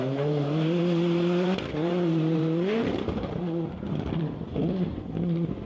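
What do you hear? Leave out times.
600 hp turbocharged rallycross cars driven hard: the engine note climbs through the gears with quick upshifts, drops off when lifting and picks up again, over and over.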